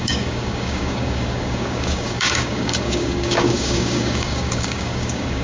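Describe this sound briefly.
A few light clicks and taps of painting tools being handled.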